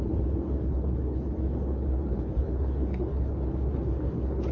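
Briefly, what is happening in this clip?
Cabin sound of a turboprop airliner rolling along the runway: a loud, steady low propeller drone.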